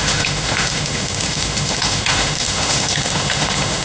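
Battered boiled eggs (egg bajji) deep-frying in hot oil in a wok: a steady sizzle full of small crackles and pops, with one sharper click a little past halfway.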